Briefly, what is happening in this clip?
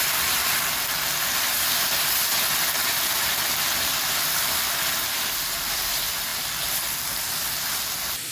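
Sliced onions frying and sizzling in a nonstick pan with two tablespoons of water just added.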